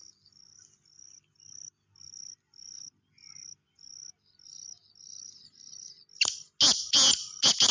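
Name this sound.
francolin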